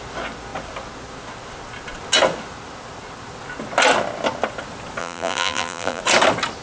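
Hands working parts loose at the neck of a CRT picture tube: three sharp snaps or clicks about a second and a half to two seconds apart, with lighter ticking and rattling between.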